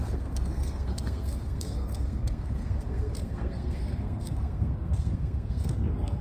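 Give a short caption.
A steady low rumble with indistinct voices and scattered short clicks.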